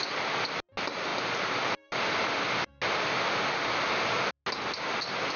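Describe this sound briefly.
Chopped vegetables sizzling in hot oil in a steel wok as a spatula stirs them: a loud, steady hiss, broken by several short, sudden silences.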